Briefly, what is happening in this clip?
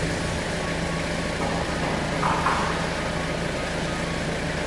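Styrofoam factory machinery running with a steady hum.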